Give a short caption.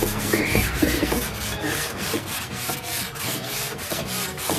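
A sponge scrubbing the mouldy back panel of a wardrobe in quick, repeated back-and-forth strokes, wiping vinegar on to lift the mould.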